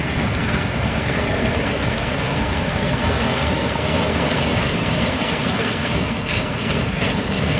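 Model railway trains running past on the layout: a steady rumble of wheels and motors on the track, with a few sharp clicks near the end.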